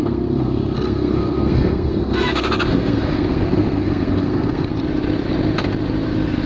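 Honda CBR sport bike's engine idling steadily, heard from the rider's seat.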